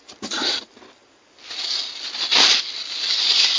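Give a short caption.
A bunch of bananas being handled and set down.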